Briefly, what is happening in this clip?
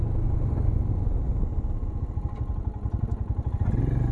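Motorcycle engine running while riding, its note steady.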